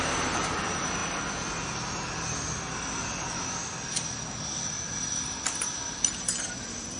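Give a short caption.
Small metal engine parts clinking against each other as they are handled and fitted into an open motorcycle crankcase.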